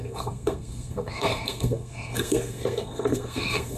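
Small plastic parts of a Kinder Joy toy figure clicking and tapping as they are pressed together by hand: a scatter of faint light clicks, the sharpest about two and a half seconds in.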